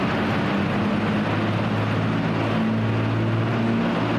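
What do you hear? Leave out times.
Light limited super stock pulling tractor's turbocharged diesel running flat out under load, with a high turbo whistle.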